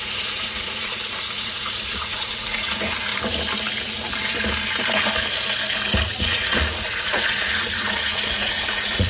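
Hot water running from a tap into a stainless steel sink, pouring over a chunk of ice. A few short knocks in the second half, as the ice shifts against the sink.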